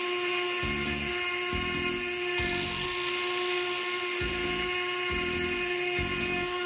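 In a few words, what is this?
CNC router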